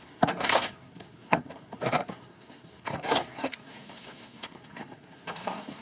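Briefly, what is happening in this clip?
Dishes clattering as crockery and a plastic container are handled and washed in a kitchen sink, a string of sharp knocks and clinks.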